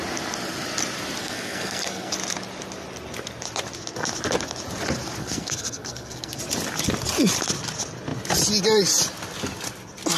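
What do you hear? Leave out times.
Footsteps on asphalt and clicks of a handheld phone while walking, over a faint steady hum.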